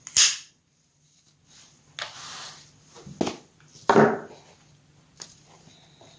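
Scissors snipping once through a green geranium stem, a single sharp click about half a second in. Then a brief rustle of leaves and soft knocks as the cuttings are handled, one just after four seconds about as loud as the snip.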